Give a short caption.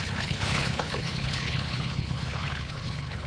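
Toyota FJ Cruisers and a 4Runner crawling one after another over a muddy trail: low engine running at crawling speed with tires crunching and squelching through the mud.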